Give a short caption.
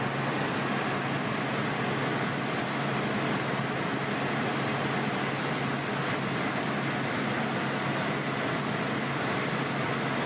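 Helicopter in flight heard from inside the cabin: the steady drone of the engine and rotors, with a constant low hum under a wide, even rush of noise.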